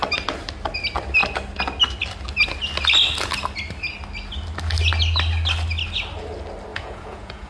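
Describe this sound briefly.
A brood of young chicks and ducklings peeping, a steady stream of short high peeps, with scattered clicks of beaks pecking feed from a plastic tray.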